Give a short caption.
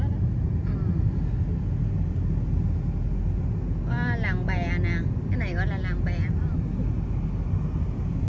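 Steady road and engine noise heard from inside a moving car's cabin, mostly deep rumble.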